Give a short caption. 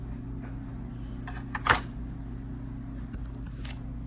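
Steady low hum with scattered light clicks and taps from metal feeler gauge blades, key rings and plastic handles being handled in a plastic tray.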